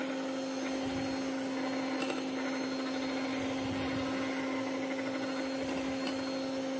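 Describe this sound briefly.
Mondial electric mixer running at a steady pitch, its beaters whipping cream to stiff peaks.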